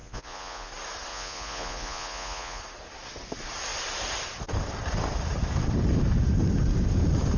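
Skis hissing and scraping over packed snow through the turns. About four seconds in, heavy wind buffeting on the camera's microphone takes over as a loud low rumble, as the skier picks up speed.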